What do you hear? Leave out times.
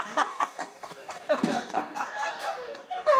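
A group of young people laughing hard together, several voices overlapping.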